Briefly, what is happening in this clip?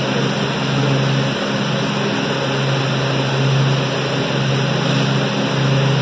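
Walk-in cooler evaporator fans running.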